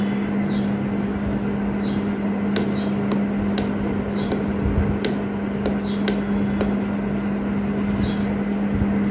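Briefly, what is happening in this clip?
A steady low hum runs throughout, with a bird chirping in the background in short, falling chirps.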